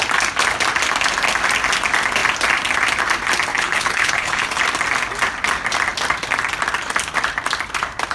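Audience applauding, many hands clapping at once. It starts suddenly and thins out near the end.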